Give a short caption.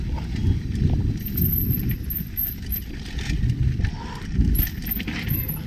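Mountain bike ridden along dirt singletrack, heard from a helmet or bike-mounted action camera: an uneven low rumble of tyres and wind on the microphone, with scattered knocks and rattles from the bike going over bumps.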